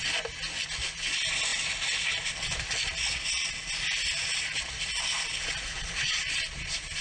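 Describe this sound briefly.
Water from a fire hose spraying onto burning rubbish: a steady hiss full of crackling and scraping, over a low rumble.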